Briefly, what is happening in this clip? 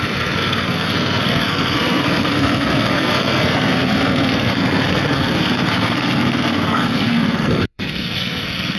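Small pull-start engine of a homemade off-road go-kart running as the kart drives around, growing louder and fainter as it comes near and moves away.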